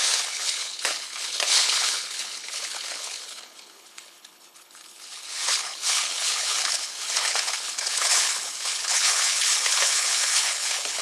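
Coarse dishwasher salt poured from a plastic bag into a dishwasher's salt reservoir: a gritty rustle of running crystals mixed with the bag crinkling in the hand. It eases off about three and a half seconds in, then picks up again a couple of seconds later.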